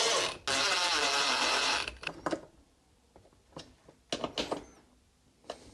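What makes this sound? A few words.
power screwdriver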